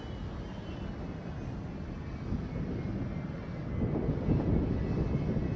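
Bombardier Challenger business jet's twin rear-mounted turbofans running as it taxis onto the runway: a steady low rumble with a faint whine drifting slowly lower in pitch. It grows louder about four seconds in.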